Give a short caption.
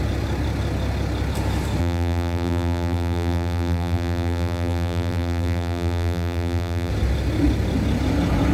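London Overground Class 378 electric train crossing and drawing away.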